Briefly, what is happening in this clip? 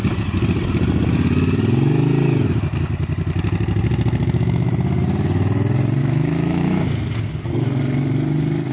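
1985 Yamaha Virago XV700's V-twin engine idling with an even beat.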